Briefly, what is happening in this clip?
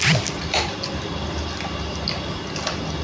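Husky eating chopped food from a stainless steel bowl.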